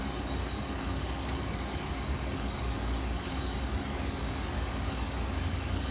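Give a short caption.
Steady low rumble with a constant machine hum: the noise of a jet bridge docked at a parked airliner's door.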